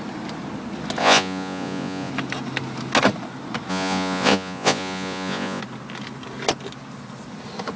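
Five sharp clicks and knocks of the Mercedes S55 AMG's centre console and armrest being handled, spread over several seconds, with a faint steady hum underneath.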